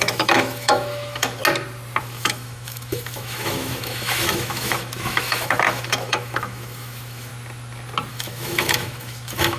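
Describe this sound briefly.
Steel spanner wrench clicking and clinking against the spring preload nut of a snowmobile's front track shock as the nut is worked up the threaded shock body, in scattered, irregular clicks and knocks over a steady low hum. The nut is being tightened to stiffen the front track spring.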